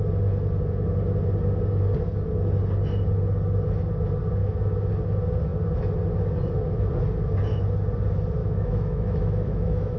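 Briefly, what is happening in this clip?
Electric rack-railway train running downhill, heard from the driver's cab: a steady low hum with a steady whine from the motors and gearing, and a few faint clicks along the way.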